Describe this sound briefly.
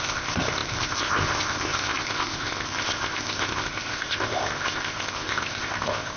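Pan of meat and cabbage stew simmering, with a steady fine crackle of bubbling and sizzling, and a spatula stirring through it with occasional sharper clicks.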